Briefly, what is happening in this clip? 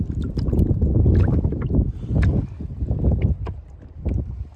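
Shallow water splashing and sloshing irregularly around a landing net as a small sea trout is let go, with wind rumbling on the microphone.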